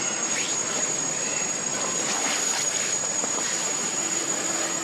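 Steady high-pitched drone of forest insects, with a few faint short clicks over it.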